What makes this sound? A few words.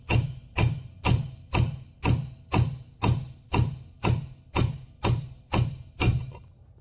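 hammer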